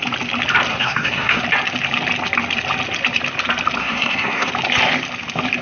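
Thick bottle-gourd curry (lau ghonto) simmering in a metal pan, with a dense, irregular patter of small bubbles popping. About four and a half seconds in, a wooden spoon stirs through it.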